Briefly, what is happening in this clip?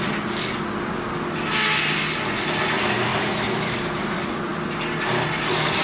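Sawmill machinery running steadily.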